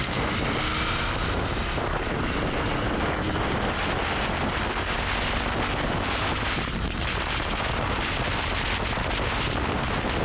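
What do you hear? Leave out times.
Loud, steady wind rush over the microphone of a Royal Enfield Continental GT 650 ridden at speed, with the bike's parallel-twin engine running underneath.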